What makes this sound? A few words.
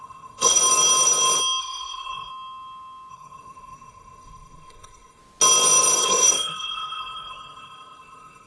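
telephone bell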